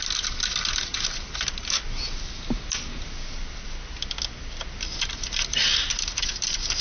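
Light clicks and ticks of a small Phillips screwdriver and fingertips working the tiny screws out of a Cisco DFC3 daughter card, with one sharp click about three seconds in and a brief rustle near six seconds.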